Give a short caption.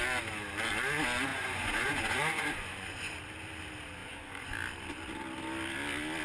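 Dirt bike engine heard up close from the rider's own camera, revving up and down as it is ridden hard, with three quieter spells off the throttle.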